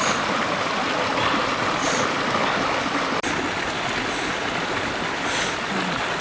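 Running water, a steady even rush.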